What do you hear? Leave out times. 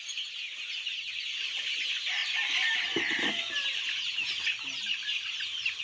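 A large flock of chickens clucking and calling, over a dense, constant high-pitched chirping.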